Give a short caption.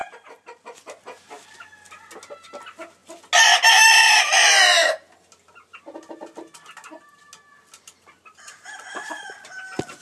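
Gamecock roosters crowing.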